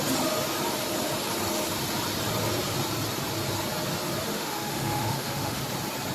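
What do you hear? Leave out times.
Steady running noise of machine tools on a bearing production floor: an even mechanical hum and hiss with a few faint steady tones.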